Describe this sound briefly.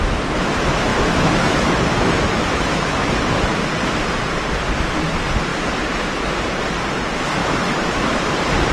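Sea surf washing against a rocky shore, rising and falling in slow swells.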